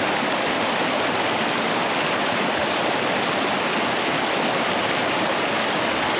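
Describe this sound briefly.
Shallow mountain creek running fast over rocks and small riffles: a steady, even rush of water.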